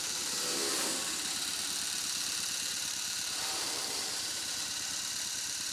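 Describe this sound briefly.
A generator engine and an electric chaff cutter running together, chopping straw.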